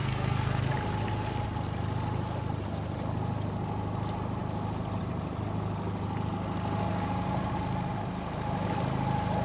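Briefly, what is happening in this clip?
Motor launch's engine running steadily at low speed, with water rushing and splashing along the hull.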